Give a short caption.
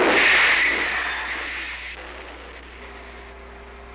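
Submarine torpedo tube firing a torpedo.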